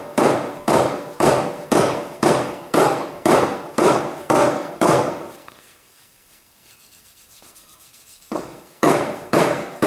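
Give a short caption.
Abrasive paper rubbed by hand back and forth over a forged steel hammer head.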